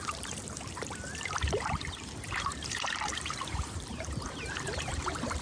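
Lake water trickling and splashing softly around a wader's arms as a hooked carp is worked free from tangled water-lily stems, with two slightly louder splashes about one and a half and three seconds in.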